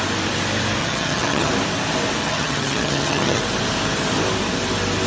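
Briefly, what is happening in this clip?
QD-600S copper wire granulator running, a steady, loud machine noise with several constant hum tones and a few short knocks.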